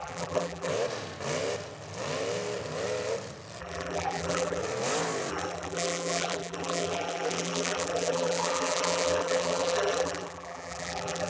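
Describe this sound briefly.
Several demolition derby cars' engines revving, their pitches rising and falling over one another, with repeated sharp bangs as the cars ram each other.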